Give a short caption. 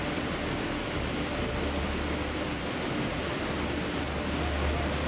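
Langfoss waterfall: the steady rush of a large volume of water pouring down rock slabs, with a strong low rumble under the hiss of spray.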